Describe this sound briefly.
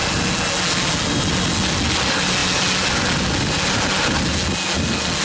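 Multirotor drone's motors and propellers running steadily in flight: an even, loud buzz with a faint high whine.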